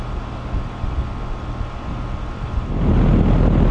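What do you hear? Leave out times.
New Carrier Sentry 5-ton central air-conditioner condenser running: a steady hum from the compressor and outdoor fan.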